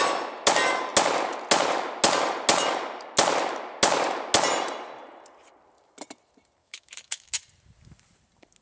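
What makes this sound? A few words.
pistol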